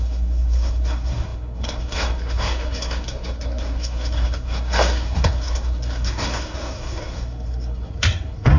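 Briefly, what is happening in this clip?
Kitchen-counter handling: faint rustling of a plastic bag and light clicks.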